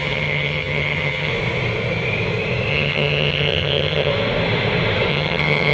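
F-16 fighter jet taxiing: the engine's steady high whine over a low rumble. The whine rises in pitch about halfway through, then switches abruptly to a steady lower whine near the end.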